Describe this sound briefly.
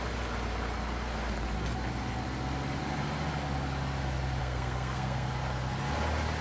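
Jeep Gladiator's engine running low and steady as the truck crawls slowly over a granite rock wall, its note shifting slightly a few times with small changes in throttle.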